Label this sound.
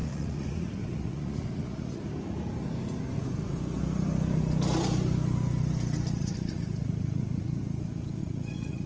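motor vehicle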